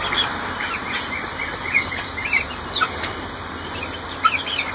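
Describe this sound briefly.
Young Ameraucana chickens peeping.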